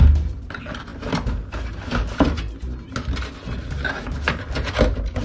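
Handling noise from a CPU's retail packaging, a cardboard box and a clear plastic clamshell being picked up and handled: irregular clicks, knocks and rustles, loudest right at the start.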